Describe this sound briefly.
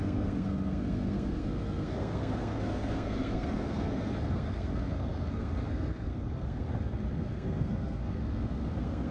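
KTM RC 390's single-cylinder engine running hard on track at speed, its pitch gliding up and down with throttle and gears, under heavy wind rush.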